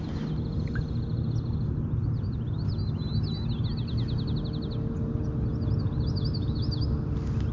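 Birds chirping and trilling over a steady low outdoor rumble, with one sharp click right at the start.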